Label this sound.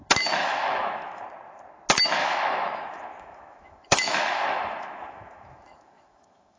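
pistol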